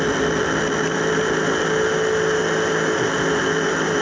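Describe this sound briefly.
RC burnout car running flat out at a constant pitch, a steady high whine over rushing noise.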